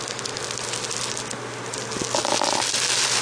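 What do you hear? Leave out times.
Close rustling and crackling with scattered sharp clicks.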